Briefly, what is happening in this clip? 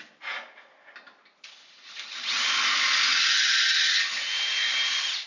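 Cordless drill with a 3/8-inch bit reaming out undersized bolt holes in a mini bike's stock handlebar clamps.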